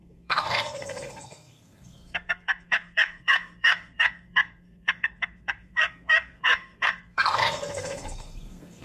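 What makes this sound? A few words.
wild turkey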